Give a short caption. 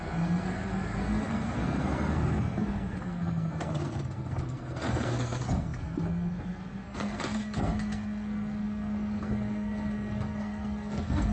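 Rear-loader garbage truck's engine speeding up, dropping back.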